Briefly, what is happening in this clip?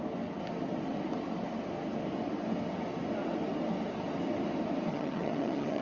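Seitan (gluten) maker machine running as it kneads flour and water in its stainless-steel hopper: a steady mechanical rumble of the motor and mixer.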